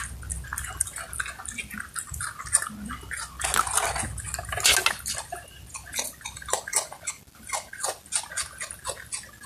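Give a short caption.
Raccoon chewing and crunching food close by: a faint, irregular run of small crunches and clicks.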